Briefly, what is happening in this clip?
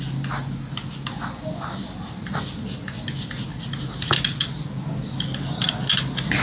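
Snap-off utility knife blade sawing through the fleshy stem of a fairy castle cactus (Acanthocereus tetragonus): faint scratching and rubbing strokes.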